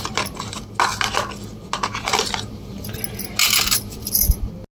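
Irregular clinks and scrapes of a steel spoon against a steel mixing bowl holding thick pakora batter.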